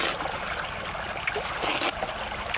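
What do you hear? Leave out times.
Watermelon being bitten into and chewed: a string of short, wet, crunchy bites and slurps of juicy flesh, about seven in all, some in quick pairs.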